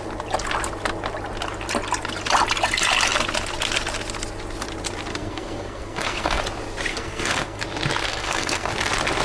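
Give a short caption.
Plastic fish shipping bag crinkling as it is handled and emptied into a plastic bucket of water, with water pouring and sloshing in irregular bursts.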